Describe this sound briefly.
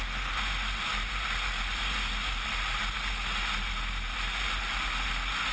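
Radio-controlled Cessna 185 float plane's electric motor and propeller running steadily under power, heard from the onboard camera along with wind rushing over the airframe.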